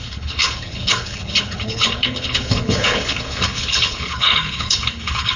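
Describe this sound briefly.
Wrenches clinking and scraping on the exhaust and underbody hardware of a BMW E21 as the muffler's fasteners are worked loose, in a busy run of small metal clicks.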